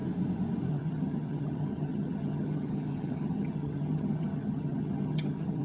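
A steady low hum of room background noise, with one faint click near the end.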